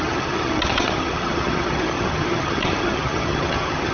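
A few sharp clicks from working a computer's mouse and keys: a quick run of three about a second in, a single one near three seconds, and a fainter one near the end, over a low steady hum.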